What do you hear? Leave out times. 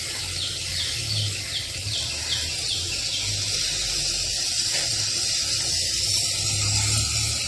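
Onion-tomato masala with coconut paste sizzling steadily in an aluminium pot on the stove.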